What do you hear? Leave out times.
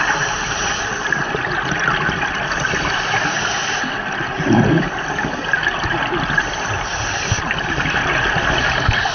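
Scuba regulator breathing heard underwater through a camera housing.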